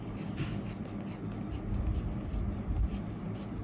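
Graphite colored pencil scratching on paper in a series of short, quick outline strokes.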